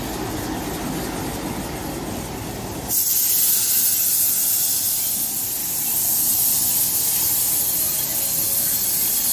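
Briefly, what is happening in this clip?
Indian Railways locomotive hauling an express train into a station.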